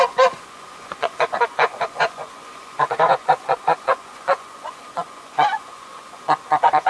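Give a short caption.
Flock of white domestic geese cackling and honking, many short calls overlapping in quick succession.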